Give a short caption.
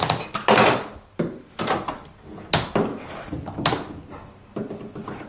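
Keys jangling with a series of knocks and clatters from a door.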